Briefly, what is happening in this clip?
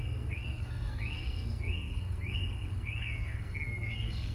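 Wild birds singing and calling.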